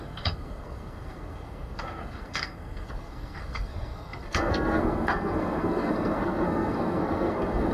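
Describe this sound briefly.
A few metallic clinks of tools and copper fittings being handled.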